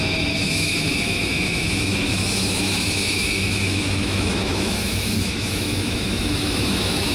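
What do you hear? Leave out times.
JR East E235 series 1000 electric train pulling out of the station: the motor whine rises in pitch early on over the steady noise of the wheels on the rails.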